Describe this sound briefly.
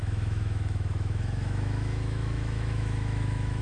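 A vehicle engine running while driving, its rapid firing pulses plainly heard.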